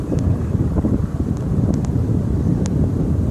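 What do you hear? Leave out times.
Wind buffeting a phone microphone: a steady low rumble, with a few faint ticks over it.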